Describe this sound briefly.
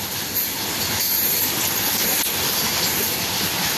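Freight train of covered boxcar wagons rolling past at speed: steady rumble and clatter of wheels over the rail joints, with a few brief high-pitched wheel squeals.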